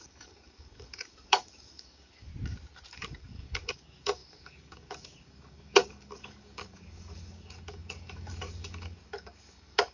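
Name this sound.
screwdriver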